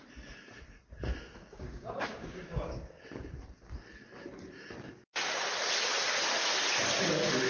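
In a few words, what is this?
waterfall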